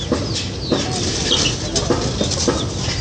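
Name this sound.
rooster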